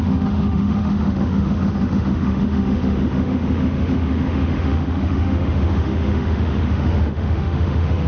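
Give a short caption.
Supercharged 5.4-litre V8 of a Ford SVT Lightning pickup idling steadily and loudly.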